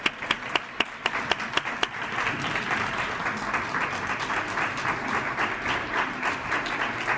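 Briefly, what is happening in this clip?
A room full of people applauding.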